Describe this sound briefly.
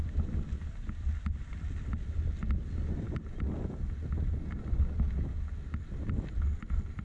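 Wind buffeting a camera microphone carried on a moving bicycle: a low, uneven rumble that swells and sags, with occasional small knocks.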